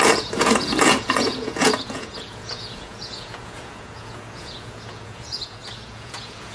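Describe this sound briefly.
Kabsa broth and rice bubbling in a stainless steel pressure cooker pot.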